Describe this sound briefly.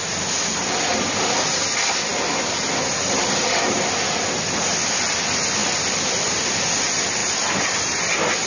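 High-pressure washer jet hissing steadily as water is sprayed over a backhoe loader's steel bodywork, the tone shifting slightly as the spray moves between surfaces.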